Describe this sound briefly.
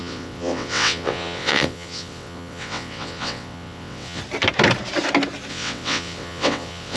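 Plastic glovebox lid of a Polestar 2 being opened and shut by hand: scattered light clicks and rubbing, with three loud latch clacks spread through.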